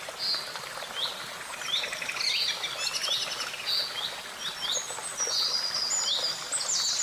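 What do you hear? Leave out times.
Birdsong: chirping phrases and short rapid trills.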